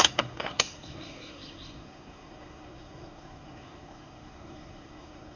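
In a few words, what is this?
air rifle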